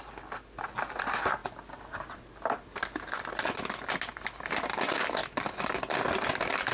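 A cardboard box being opened, then a metallised anti-static bag crinkling and rustling as it is handled, with irregular crackles and one sharper click about two seconds in; the crinkling thickens in the second half.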